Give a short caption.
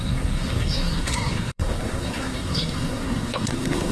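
Flies buzzing steadily around the food.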